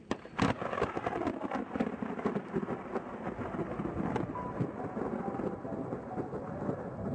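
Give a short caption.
Thunderstorm.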